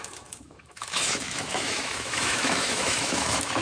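Clear plastic protective film on a diamond painting canvas crinkling as the canvas is handled, a steady rustle that starts about half a second in.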